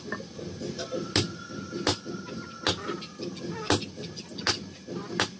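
Knife chopping through chicken meat and bone into a wooden log chopping block: six sharp chops, about one every three-quarters of a second, starting about a second in.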